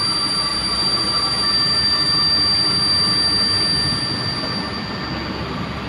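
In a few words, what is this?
train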